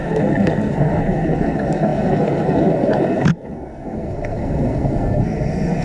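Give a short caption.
Underwater ambience picked up by an action camera in its waterproof housing: a low, muffled wash of water.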